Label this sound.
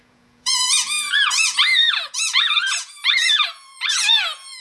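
squeaky toy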